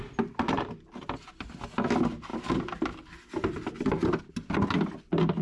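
Plastic CVT clutch cover of a Can-Am Maverick X3 being fitted by hand over the clutches: irregular knocks, scrapes and rattles of the plastic cover against the housing.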